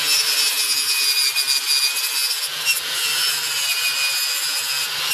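Corded electric angle grinder running at speed, its spinning head scouring a metal grill grate: a steady high whine over dense scraping noise.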